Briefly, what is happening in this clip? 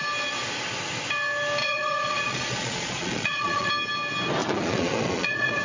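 Climax No. 6 geared steam locomotive's steam whistle blowing.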